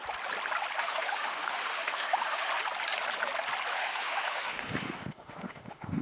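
Shallow creek water rushing over stones, with a few splashes as a hiker wades across. About five seconds in it cuts to a quieter, irregular low gurgling from a hot-spring pool in a geyser basin.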